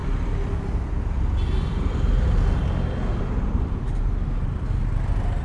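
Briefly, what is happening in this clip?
Street traffic: a steady rumble of vehicle engines and road noise.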